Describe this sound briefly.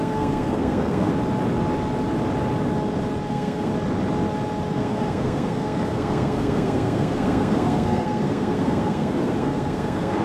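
The electric motor and pusher propeller of a Bixler 3 RC plane whine steadily in flight over a rush of wind noise, as picked up by a camera on the plane.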